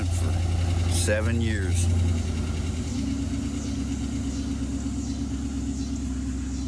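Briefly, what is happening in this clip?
Chevrolet Corvette C4's V8 engine idling steadily.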